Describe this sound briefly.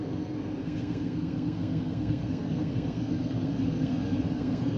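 A Redmond glass electric kettle heating water toward the boil, with a steady rushing rumble that grows gradually louder.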